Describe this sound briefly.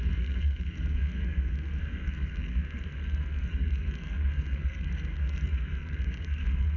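Steady low rumble of wind and road noise from a camera mounted on the hood of a moving car, with tyre hiss on wet pavement.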